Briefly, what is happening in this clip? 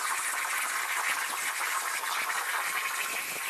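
CNC plasma torch cutting 3 mm mild steel plate at 35 amps: a steady hiss of the plasma arc and air.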